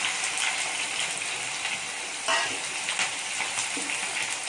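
Freshly sliced onions sizzling steadily in hot oil in a kadai, just added to the pan. A spatula stirs them and clicks against the pan a few times from about halfway through.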